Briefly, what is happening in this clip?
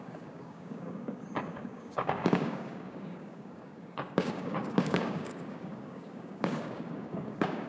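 Aerial fireworks shells bursting in an irregular string of sharp bangs, about fifteen in all, each trailing off in a rumble.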